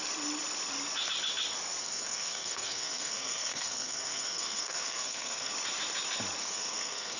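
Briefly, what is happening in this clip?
Steady high-pitched insect chorus, finely pulsing, with a few light clicks and knocks scattered through it.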